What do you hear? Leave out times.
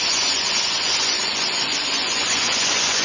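Compressed air hissing steadily from the airline feeding a small single-cylinder oscillating model steam engine. It comes on in a couple of short bursts.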